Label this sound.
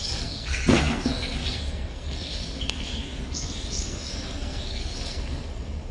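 bird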